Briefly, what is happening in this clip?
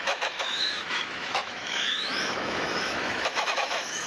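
Onboard sound of a 1/5-scale radio-controlled motorcycle's motor, its whine rising in pitch again and again as the bike accelerates, under heavy wind rush on the onboard microphone. A few sharp knocks come through.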